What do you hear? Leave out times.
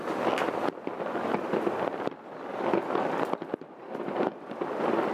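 Aerial fireworks shells bursting in the distance, a dense, continuous barrage of bangs and crackling with a few brief sudden dips in loudness.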